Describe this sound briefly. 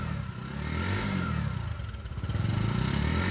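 Bajaj Discover 125's single-cylinder four-stroke engine free-revving with the bike standing still. The pitch rises and falls several times as the throttle is blipped and let back to idle.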